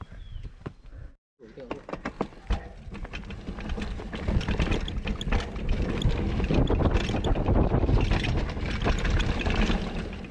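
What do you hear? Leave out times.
Mountain bike riding down a bumpy dirt trail, picked up by a handlebar-mounted camera.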